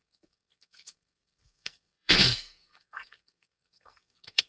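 A quiet pause broken by one short, loud thump-like noise at the presenter's microphone about two seconds in, with a few faint clicks near the end.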